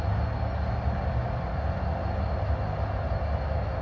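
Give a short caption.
Norfolk Southern freight train, diesel locomotives and tank cars, rolling over a railroad bridge: a steady low rumble with a faint thin high whine above it.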